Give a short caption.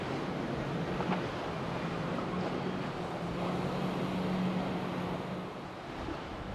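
Wind buffeting the microphone over surf in the inlet.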